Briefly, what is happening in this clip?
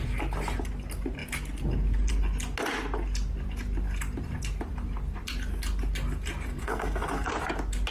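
Oyster shells clicking and scraping against one another as they are handled and eaten from, in irregular sharp clicks, over a low steady hum.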